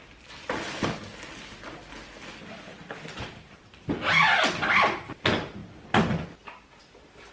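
A hard-shell suitcase being packed and shut on a wooden floor: knocks and thumps of the lid and case, with a longer scraping, rustling stretch about four seconds in.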